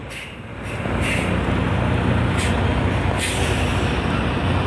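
Tractor-trailer's diesel engine running steadily as the rig crawls along in first gear, with a few short hisses.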